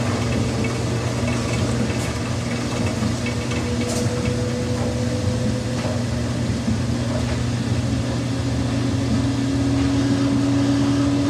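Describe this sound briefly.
Samsung front-loading washing machine running with a steady motor hum, and a tone that rises slowly in pitch as the drum turns.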